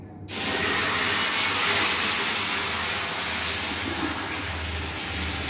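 Dosa batter sizzling on a hot tawa as it is ladled on and spread. A loud, even hiss that starts suddenly about half a second in and holds steady.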